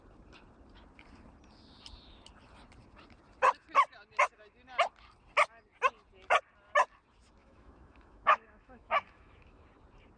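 A dog barking during play: a quick run of eight sharp barks starting about three and a half seconds in, about two a second, then two more after a short pause.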